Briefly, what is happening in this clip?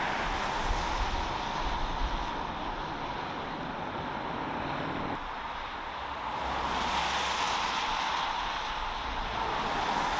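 Airbus A380 jet engines heard across the airfield during landing and rollout on a wet runway: a continuous jet roar with a steady whine in it, swelling and easing several times, with low rumble strongest early on.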